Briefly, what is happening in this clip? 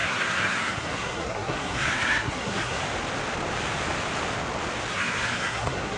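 Steady rushing wind and road noise from a car driving at speed.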